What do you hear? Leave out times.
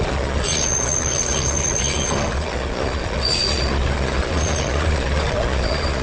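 Passenger train coaches running along the track, heard from the carriage window: a steady low rumble with high, thin wheel squeal that comes and goes as the train takes the curve.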